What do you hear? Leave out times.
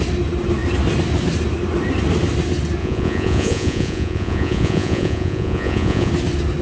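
Oil train of tank cars rolling past close by: steady rumble of steel wheels on rail, with regular clickety-clack as wheels cross rail joints and a steady hum underneath.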